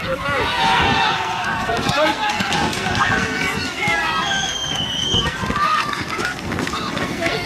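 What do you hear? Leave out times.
Several voices shouting over one another.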